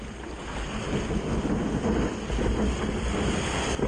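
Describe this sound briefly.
Breaking waves and whitewater rushing and splashing around a stand-up paddleboard, with strong wind buffeting the board-mounted camera's microphone as a heavy, uneven rumble.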